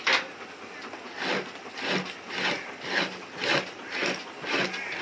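Two-handled fleshing knife scraping down a deer hide over a fleshing beam in repeated short strokes, about two a second, pushing off fat and membrane.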